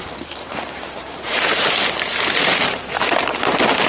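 Crinkling and rustling of a white frost cover being pulled back off a garden bed, with footsteps on dry grass. A single sharp click at the very start.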